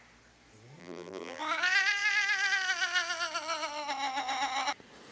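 A domestic cat giving one long, drawn-out meow starting about half a second in. The pitch rises steeply at the start, wavers as the call is held for about four seconds, sinks a little and then cuts off suddenly.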